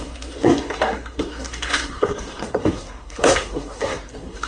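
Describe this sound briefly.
A string of irregular clattering knocks of hard objects, about fifteen over the stretch, unevenly spaced.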